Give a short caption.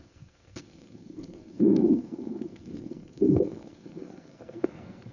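Oil-soaked cardboard catching fire under charcoal in a barbecue grill.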